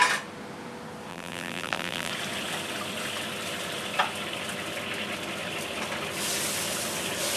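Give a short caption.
Cooking in a wok on a gas stove.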